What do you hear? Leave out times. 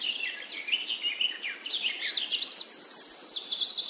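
Songbirds singing, a dense chorus of quick, overlapping chirps and short whistled notes.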